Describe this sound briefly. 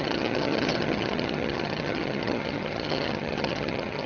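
Buell 1125R motorcycle under way on the road: a steady rush of wind on the bike-mounted camera's microphone, mixed with road and engine noise.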